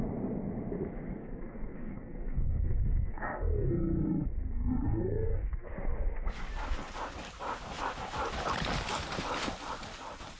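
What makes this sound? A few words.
brush rustling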